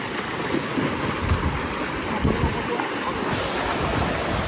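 Shallow surf washing in and water splashing around wading legs, with wind noise on the microphone.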